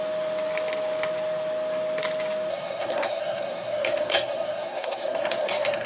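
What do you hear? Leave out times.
Drill press motor running.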